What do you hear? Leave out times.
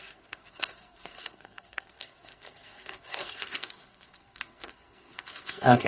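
A sheet of origami paper being folded and creased by hand: intermittent soft crinkles and crackles as flaps are lifted, folded and pressed flat.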